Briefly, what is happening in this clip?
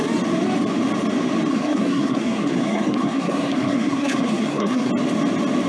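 Kawasaki R160B subway car running steadily, heard from inside the car: a constant rumble of wheels on rail with a steady high hum over it and a few light clicks.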